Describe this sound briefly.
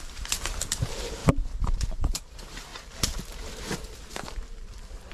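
Footsteps and rustling through dry weeds and rubble: a string of irregular sharp crackles and snaps.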